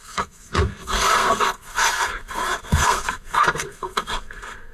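Paper sheets sliding and rubbing on a countertop as a plastic spirit level is shifted over them, with two sharp knocks within the first second, then a run of rubbing swishes that fades near the end.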